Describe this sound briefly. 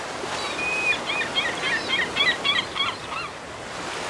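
Waves washing onto a beach.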